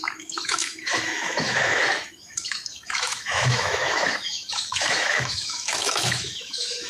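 Hands sloshing and squeezing a thin slurry of red dirt and water in a basin, with wet splashes and squelches coming in irregular bursts.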